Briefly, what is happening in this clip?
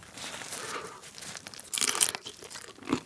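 Close-miked eating sounds of a person pulling apart and chewing shrimp.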